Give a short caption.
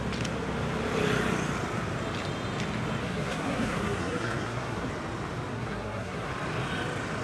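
Motorbike and scooter traffic on a city street.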